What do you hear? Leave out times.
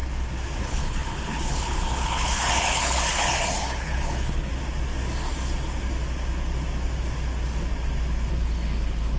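Steady low road rumble of a car driving, heard from inside the car.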